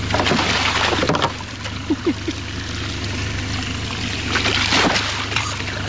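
A hooked fish splashing and thrashing at the surface beside a boat, in two bursts, about half a second in and about four and a half seconds in, over the steady low hum of the boat's idling motor. Two short squeaks sound about two seconds in.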